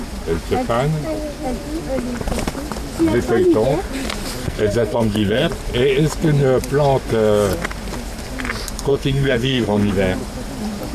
Champs à Nabord aux Panrées - Cornimont, France
26 October 2012